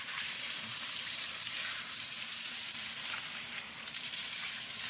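Steady rushing hiss of running water, with a single sharp knock about four seconds in.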